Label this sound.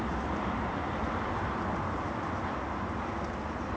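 ambient noise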